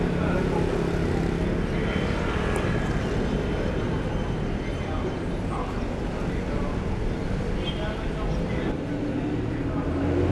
Allees Khalifa Ababacar Sy, Dakar, Senegal - jet d’eau sicap
The roundabout “jet d’eau sicap” and its surrounding buildings is part of a urbanisation projects from the end of 1950’s.
Sicap is part of the name of a number of districts in Dakar that were planned and built by the Société immobilière du Cap-Vert (SICAP).
22 February 2020, 12:31